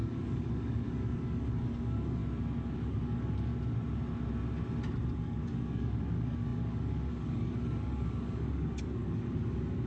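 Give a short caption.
Case CX80 excavator's diesel engine running steadily under digging work, heard from inside the operator's cab, with a few brief sharp ticks.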